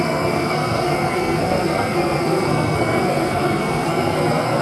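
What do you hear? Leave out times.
Butane torch burning steadily into a small homemade perlite-lined furnace, a loud, even rush of flame as it melts scrap aluminium.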